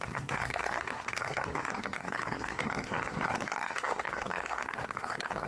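A group of people clapping: a dense, uneven patter of hand claps that starts just after the beginning and keeps going.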